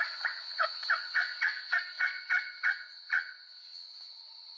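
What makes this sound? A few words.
turkey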